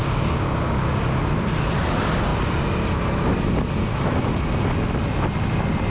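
Motorcycle cruising at steady speed, about 60 km/h, its engine giving a constant low hum under heavy wind rush on the microphone.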